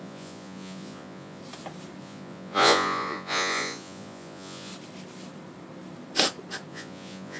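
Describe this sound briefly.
A man crying into his hands, heard as a few faint sharp gasping breaths and sighs.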